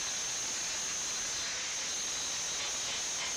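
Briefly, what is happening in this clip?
Angle grinder running without a break, its disc grinding a sheet-steel front bumper: a loud, steady, high-pitched whine over a constant hiss.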